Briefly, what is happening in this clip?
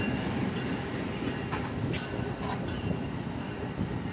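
Amtrak Pacific Surfliner passenger train arriving and rolling past on the near track.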